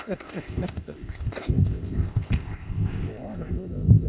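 Indistinct voices of several people talking, with a few sharp clicks scattered among them over a low steady rumble.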